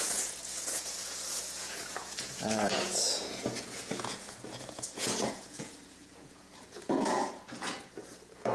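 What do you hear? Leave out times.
Plastic shrink-wrap crinkling and tearing in several short bursts as it is pulled off sealed trading-card boxes, with light knocks of the boxes against a glass tabletop.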